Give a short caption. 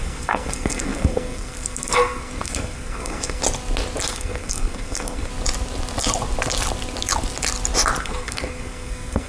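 Close-miked mukbang eating sounds: a person chewing mouthfuls of soft durian crepe cake, with many sharp little clicks and smacks scattered throughout.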